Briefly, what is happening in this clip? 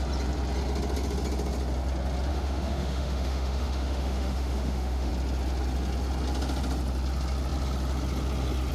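Diesel engine of a road roller (soil compactor) running steadily, with a deep, even hum and no change in pace.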